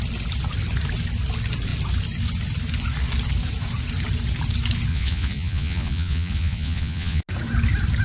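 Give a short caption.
Steady rain falling and dripping onto a swamp lake and wet ground, with scattered fine drop ticks over a low rumble.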